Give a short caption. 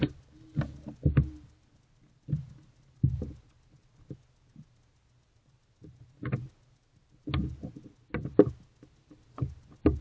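Barn owl moving around inside a wooden nest box: irregular knocks, thumps and scuffs of its feet and body against the wooden walls and the shaving-covered floor.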